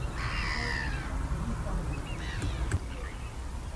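Black-headed gulls calling: one long falling call starting about half a second in, then a few shorter calls between two and three seconds, over a steady low rumble.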